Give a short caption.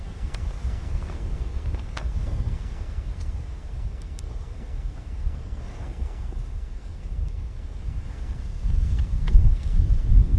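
Rustling and handling noise from a hunter's clothing and kit as he moves and brings a scoped air rifle up to aim, with a few faint clicks.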